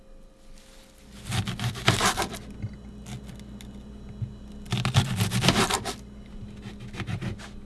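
Knife slicing through an onion on a plastic cutting board: two runs of quick cuts, about one and a half seconds in and again about five seconds in, with another run starting at the very end as the knife goes into a lemon. A steady low hum sits under it from about a second in.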